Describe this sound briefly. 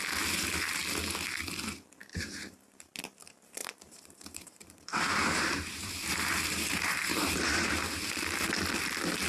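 Hands squeezing and sifting a heap of dry, broken soap chips: a dense crunching and crinkling.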